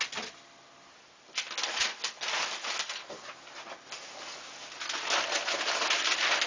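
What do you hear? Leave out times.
Brown packing paper and plastic wrap being pulled back and handled as a large flat glass panel is unwrapped.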